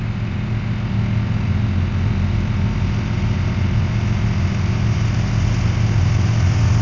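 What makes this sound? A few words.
diesel locomotive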